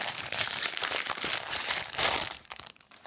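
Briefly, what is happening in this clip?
Clear plastic packaging bag crinkling in the hands as a silicone pop-it fidget toy is handled inside it.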